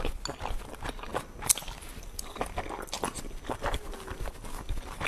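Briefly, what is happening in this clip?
Close-up mouth sounds of chewing boiled dumplings, wet and smacking.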